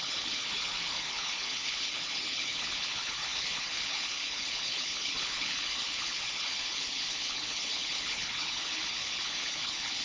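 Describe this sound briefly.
Large sawmill band saw running steadily as it cuts through a teak log. A continuous, even hiss with no breaks.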